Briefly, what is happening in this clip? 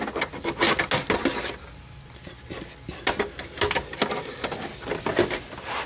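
CD-ROM drive being slid into the metal drive bay of a Dell Optiplex 755 case: scattered clicks and short scrapes of metal on metal as it is pushed into place.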